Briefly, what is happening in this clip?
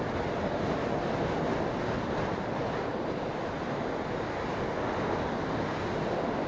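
Wind rushing over the microphone while riding the Moto Morini Seiemmezzo, its 650cc parallel-twin engine under the wind noise.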